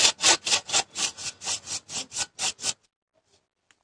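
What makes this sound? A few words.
paintbrush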